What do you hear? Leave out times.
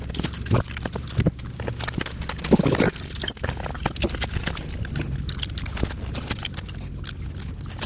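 Scattered metallic clicks, clanks and scrapes of hand work on a drive shaft and its tools on a concrete garage floor.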